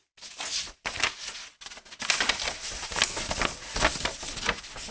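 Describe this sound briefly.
Paper instruction sheets and a plastic bag rustling and crinkling as they are pulled out, unfolded and handled, with a couple of short pauses.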